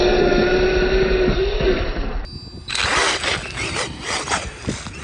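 Electric motor of a Losi Promoto-MX 1/4-scale RC motorcycle whining steadily at speed, dipping a little in pitch about one and a half seconds in, then cutting off suddenly. After a brief gap come rapid crunches and clicks of its tyres on loose dirt and gravel.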